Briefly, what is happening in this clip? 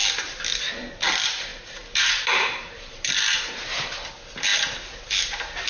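Ratchet wrench with a 13 mm socket ratcheting in short bursts of clicks with pauses between, about eight runs, as it cracks loose the windage tray bolts on an LS V8 block. The wrench has a very strong detent.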